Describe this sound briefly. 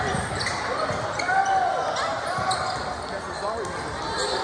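Basketball game in a gymnasium: many overlapping voices of players and spectators calling out and chattering, with a basketball bouncing on the court, all echoing in the large hall.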